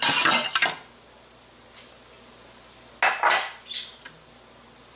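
Raw goat meat pieces sliding out of a glass bowl and dropping into an empty aluminium pressure-cooker pot, followed about three seconds in by a short clink with a brief ring, glass against the metal pot.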